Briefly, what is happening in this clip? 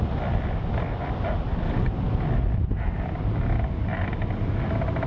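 Steady rush of wind over a microlight trike and the microphone while it glides with the engine shut off and the propeller stopped, with a steady whistling tone running through it.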